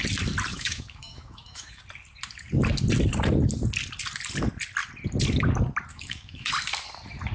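Shallow muddy water sloshing and splattering in irregular bursts as feet wade through the mud and catfish thrash in it, the heaviest sloshes coming about two and a half to three and a half seconds in.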